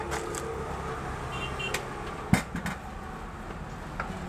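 Kitchen knife slicing red onion against a chopping board: a few irregular knocks of the blade on the board, the loudest about two and a half seconds in, over a steady low rumble.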